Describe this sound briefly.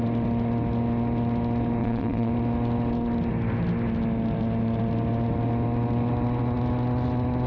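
Yamaha XSR900's three-cylinder engine through an Arrow aftermarket exhaust, heard from beside the silencer while riding.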